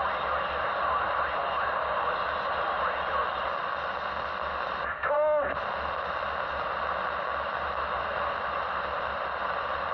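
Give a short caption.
CB radio receiver hiss and static, a steady band of noise.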